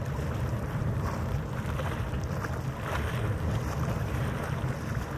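Steady wind rumble on the microphone over open harbour water, with a low drone of boat engines underneath.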